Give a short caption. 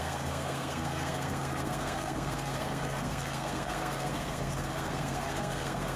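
Robinson R44 Raven II helicopter running on the pad, its six-cylinder Lycoming piston engine and turning main rotor making a steady low drone with a broad hiss over it, before liftoff.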